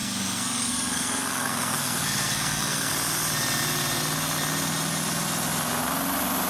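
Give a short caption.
Semi truck's diesel engine at full load pulling a weight-transfer sled.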